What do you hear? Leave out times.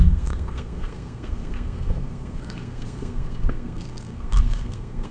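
Close-up mouth sounds of a person biting and chewing a Pillsbury Cinnamon Toast Crunch cookie, with many small sharp clicks from the chewing.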